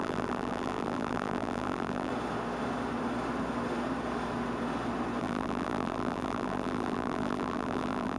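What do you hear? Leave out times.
Steady machine hum over an even hiss.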